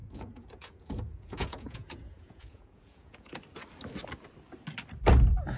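Key clicking and rattling in a Suzuki car's door lock, a few knocks as the door is opened, then the door pulled shut with one heavy thump about five seconds in.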